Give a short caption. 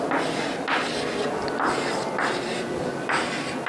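Chalk writing numbers on a chalkboard: about ten short, sharp chalk strokes and taps at an uneven pace.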